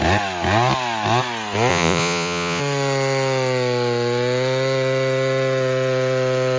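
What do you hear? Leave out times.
Ported Homelite two-stroke chainsaw cutting through a log under load.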